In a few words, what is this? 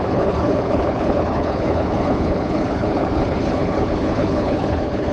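train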